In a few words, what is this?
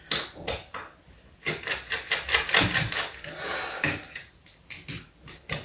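screwdriver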